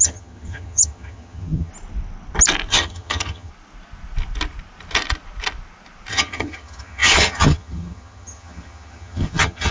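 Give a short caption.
Irregular clicks, taps and rattles of black sunflower seeds on a wooden platform feeder tray as black-capped chickadees land and pick through them, with a few louder dull thumps.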